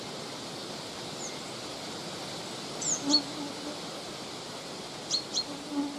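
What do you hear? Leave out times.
Steady wind hiss through autumn trees.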